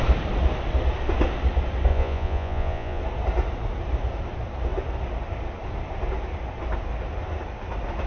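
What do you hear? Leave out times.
JR East E231-series electric train accelerating away past the platform: the traction motors give a whine that rises in pitch over a low rumble, while the wheels clack over the rail joints.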